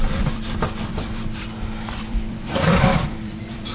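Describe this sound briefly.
A knife blade scraping around the inside wall of a metal tube pan, loosening a freshly baked fruitcake from the pan.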